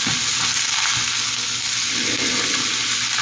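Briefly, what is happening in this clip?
Shredded pork sizzling faintly as it browns dry in a nonstick skillet, with occasional soft scrapes of a spatula stirring it.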